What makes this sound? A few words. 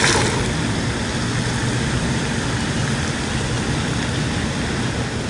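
rain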